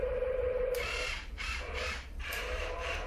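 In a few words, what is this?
toy excavator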